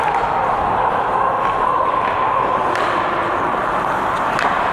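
Ice hockey skates scraping and carving the ice, heard close up from a helmet-mounted camera, with a few sharp clacks about three seconds in and near the end.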